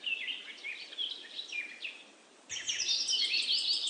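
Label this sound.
songbird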